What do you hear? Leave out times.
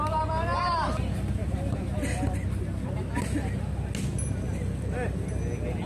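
A volleyball being struck by players' hands in play.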